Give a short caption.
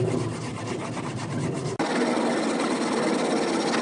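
Hand-sanding a turned wooden desk leg with fine-grit sandpaper on a pad.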